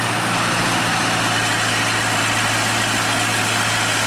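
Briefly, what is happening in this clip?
Small narrow-gauge diesel locomotive's engine running at a steady low hum as it hauls a train of open passenger wagons, under an even hiss.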